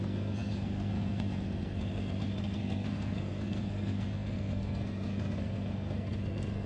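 Velorex cyclecar's rear-mounted 350cc Jawa two-stroke engine idling steadily.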